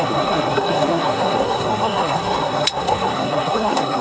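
Police cruiser's siren in a fast yelp, repeating quick pitch sweeps several times a second, over the cruiser's engine and road noise at high speed. A single sharp click about three seconds in.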